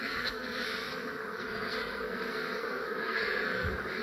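A large cluster of honey bees buzzing in a steady hum as the colony begins walking into a hive box. There is a soft low bump near the end.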